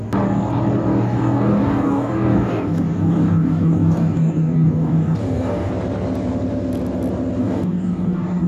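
High-performance powerboat engines running at speed, a loud steady drone with a fast pulse in it. The sound changes abruptly every two to three seconds as the footage switches from one passing boat to the next.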